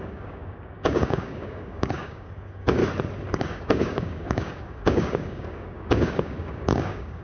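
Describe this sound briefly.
A 19-shot consumer firework cake firing.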